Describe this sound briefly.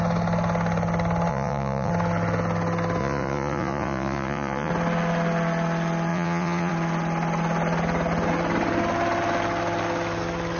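A homebuilt light helicopter's engine and rotor running steadily as it hovers and flies low.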